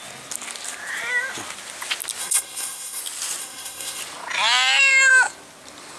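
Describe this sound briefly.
A black domestic cat meowing again and again: two faint meows.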